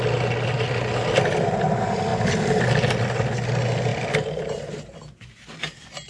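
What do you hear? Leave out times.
Bench belt sander running with sheet metal ground against the belt, a steady hissing grind.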